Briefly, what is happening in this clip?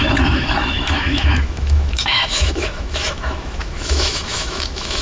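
A man chewing and biting into roasted wild boar meat: wet mouth sounds of eating and chewing, mixed with short clicks.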